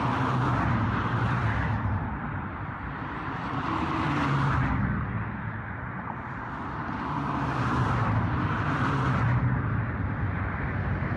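Road traffic: several cars passing close by one after another, each swelling and fading.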